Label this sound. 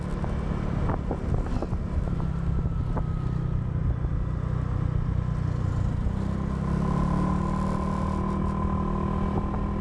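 scooter engine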